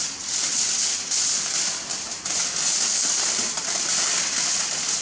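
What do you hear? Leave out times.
Aluminium foil crinkling and rustling in uneven surges as it is folded and pressed around a pile of food.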